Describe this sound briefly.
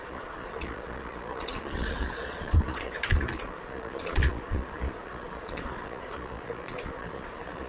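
Computer mouse clicking at irregular intervals, quiet single clicks with a few louder knocks among them.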